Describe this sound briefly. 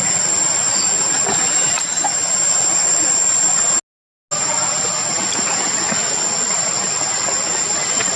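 Steady high-pitched insect drone over an even hiss.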